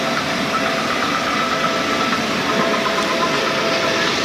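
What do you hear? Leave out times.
Steady street traffic noise with a faint engine hum.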